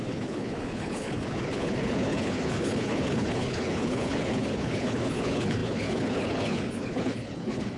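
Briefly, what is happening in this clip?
BNSF intermodal freight train rolling past at speed: a steady, loud rumble of steel wheels on rail from double-stack container well cars and trailer-carrying flatcars.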